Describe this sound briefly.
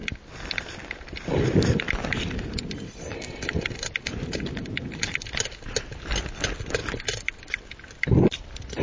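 Underwater sound heard through a camera housing: a steady crackle of sharp clicks, broken several times by dull knocks and rumbles as a speared fish and the spear are handled and struggle against each other.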